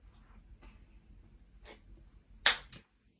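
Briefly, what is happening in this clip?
Wooden kendama.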